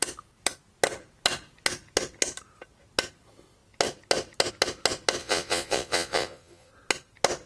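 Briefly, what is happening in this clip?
Hammer tapping on a 22 mm socket used as a drift, driving a new angular contact ball bearing into the clutch release (adjusting screw) plate of a Harley Sportster.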